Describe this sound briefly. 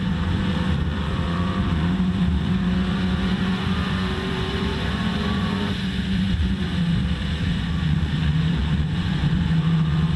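Dodge Neon race car's four-cylinder engine running hard at racing speed, heard from inside the car.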